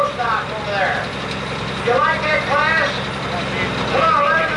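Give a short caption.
International diesel pulling tractor idling at the line.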